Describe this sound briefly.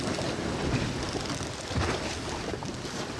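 Strong Mistral wind buffeting the microphone, with choppy harbour water sloshing and slapping against moored yacht hulls and the quay.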